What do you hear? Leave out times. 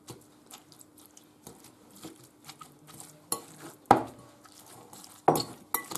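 A metal fork mashing canned tuna in a glass bowl: irregular small clinks and scrapes of the fork against the glass, with a few sharper clinks in the later part.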